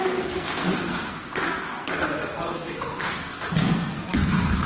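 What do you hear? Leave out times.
Celluloid-type table tennis ball ticking off bats and the table in a serve and rally, sharp separate clicks echoing in a hall, over background voices.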